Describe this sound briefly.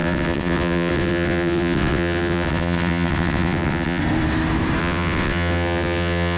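2007 Honda CBR1000RR Fireblade's inline-four engine heard onboard at track speed, its pitch falling under braking and downshifts and climbing again under acceleration several times over, with steps at the gear changes. A steady rush of wind and road noise runs underneath.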